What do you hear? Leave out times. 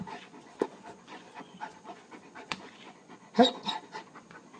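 A dog panting in quick, irregular breaths.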